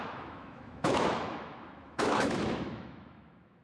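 Gunshots in an indoor shooting range: two sharp reports about a second apart, each ringing out in a long echo in the hall.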